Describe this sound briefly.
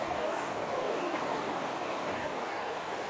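Creek water flowing and babbling steadily.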